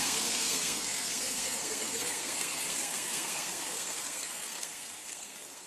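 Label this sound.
rain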